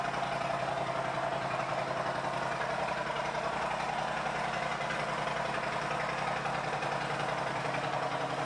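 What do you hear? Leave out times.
A 2017 Harley-Davidson Street Glide Special's Milwaukee-Eight 107 V-twin being started. A click and a faint thin whine come first.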